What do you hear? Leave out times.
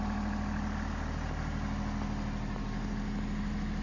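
Perkins diesel engine of a Mosa GE 35 PSX super-silenced generator set running steadily at a constant speed.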